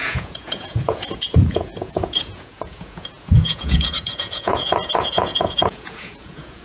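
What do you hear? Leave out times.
Kitchen knife cutting a round chocolate sponge cake around an upturned china plate: irregular scraping and ticking of the blade against the plate's rim.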